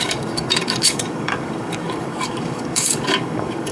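Scattered light clicks and clinks of a small screwdriver working the tiny screws and nuts that hold a small fan to a plastic case. The sharper clicks come about a second in and again around three seconds in.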